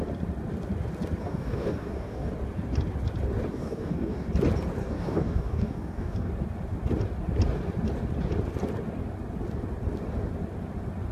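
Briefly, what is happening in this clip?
Mercedes city bus driving, heard from inside.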